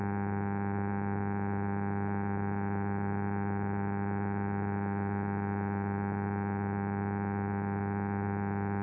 Sound effects > Other mechanisms, engines, machines
Recorded using a contact mic to a powered on household tower fan.